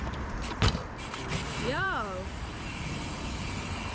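Dirt jump bike landing back on asphalt with one sharp thump about a second in, after a tailwhip done on the flat, then its tyres rolling on over the tarmac with a steady low rumble.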